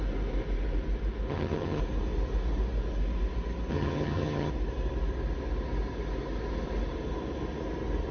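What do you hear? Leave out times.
Steady roar and hiss of a street-food wok stall: the burner under the wok and noodles frying in oil, over road noise.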